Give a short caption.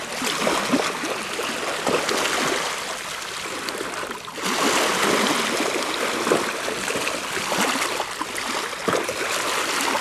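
Water lapping and gurgling: a steady wash with many small irregular splashes.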